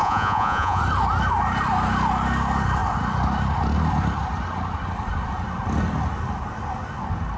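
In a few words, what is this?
siren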